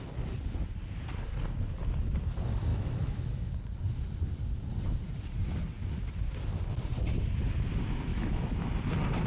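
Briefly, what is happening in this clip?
Wind buffeting the microphone while moving over snow.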